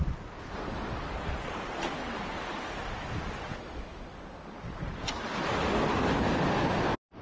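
Small waves washing up a sandy beach, with wind buffeting the microphone. The wash swells louder past the middle, then cuts off suddenly near the end.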